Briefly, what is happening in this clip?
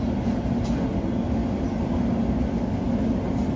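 Steady low rumble and hum inside the carriage of an Elizabeth line Class 345 electric train.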